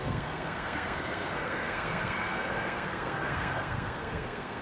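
Steady urban background noise, a continuous hum of distant city traffic.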